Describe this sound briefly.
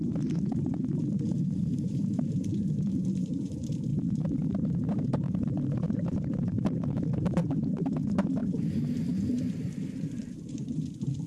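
Underwater sound picked up through a camera's waterproof housing: a loud, steady, muffled low rumble of water moving against the housing, with scattered faint clicks.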